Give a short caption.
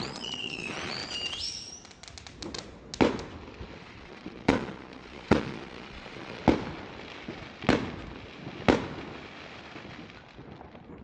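Fireworks going off overhead: a long series of sharp bangs and crackles, many close together. Over the first two-thirds a high whistle rises in pitch again and again.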